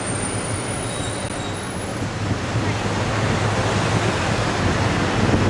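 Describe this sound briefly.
Moving tour bus in city traffic, heard from its upper deck: the bus engine runs with a steady low hum under continuous road and traffic noise, with a few brief high-pitched squeals.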